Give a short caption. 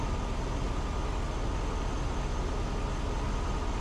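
Vehicle engine idling steadily with the hood open, running again after its starter was replaced.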